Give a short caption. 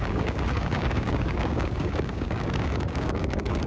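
Motorcycle engine pulling out of a roundabout and accelerating through the gears, its note climbing and stepping up several times, with wind rushing over the microphone throughout.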